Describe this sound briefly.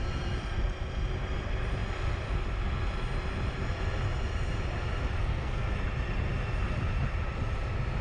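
Vsett 10+ electric scooter's dual hub motors whining as it accelerates to speed.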